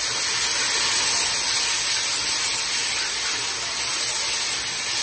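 Water hissing and sizzling on hot oil and sautéed onion, pimento and tomato in a wide aluminium pot, a steady spitting hiss as it comes to the boil.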